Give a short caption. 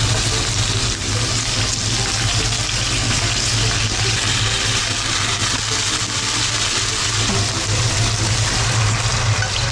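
Food sizzling in hot oil in a frying pan.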